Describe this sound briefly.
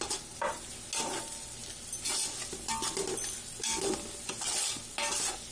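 A steel spoon stirring and scraping round a large metal pot, in repeated uneven strokes, while an onion-tomato masala with freshly added ground spices sizzles as it fries.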